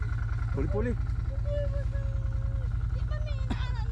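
Can-Am Commander side-by-side's V-twin engine idling with an even, low throb.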